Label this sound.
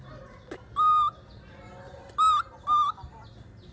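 monkey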